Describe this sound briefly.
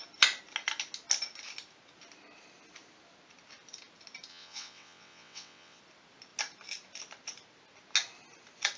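Steel timing chain and cam sprocket of a Polaris 500 engine clinking as they are worked into place by hand. Scattered sharp metal clicks come in clusters.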